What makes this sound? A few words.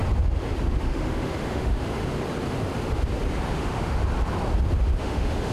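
wind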